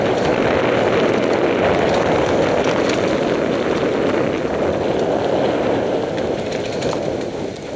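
Mountain bike coasting fast down dirt forest singletrack: steady tyre and trail noise with scattered clicks and rattles from the bike, easing off a little near the end.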